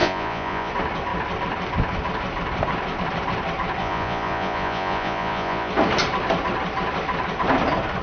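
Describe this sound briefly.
Small narrow-gauge diesel locomotive's engine running steadily, with several sharp clanks and knocks over it.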